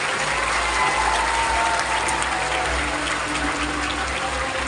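A large crowd of people applauding, a steady dense clapping.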